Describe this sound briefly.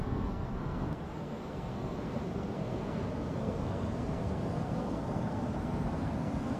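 Heavy surf breaking and washing up the beach, mixed with strong wind buffeting the microphone.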